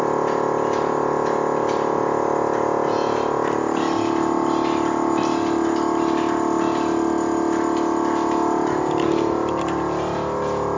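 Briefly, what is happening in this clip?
Electric air-ride suspension compressor running steadily as the front air bags are filled to lift the car.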